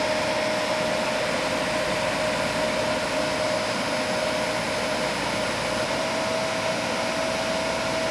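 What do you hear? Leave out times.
Centrifugal fan driven by an electric motor through a classic V-belt, running steadily at about 3,500 rpm: an even rush of air with a constant whine.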